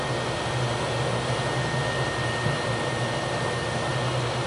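Steady machinery and ventilation noise of a ship's engineering spaces: a dense, even rush with a low hum underneath and a faint steady high tone running through most of it.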